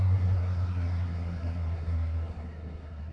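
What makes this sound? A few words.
diesel locomotive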